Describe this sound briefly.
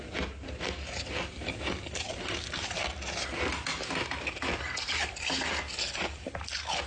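Plastic scraper scraping and chipping thick, snowy freezer frost: a fast, uneven run of gritty crunching scrapes, with a steady low hum beneath.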